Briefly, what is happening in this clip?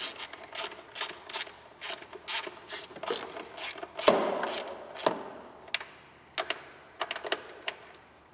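Ratchet clicking in fast runs with short pauses as the two retainer bolts of an EVAP purge valve are driven down.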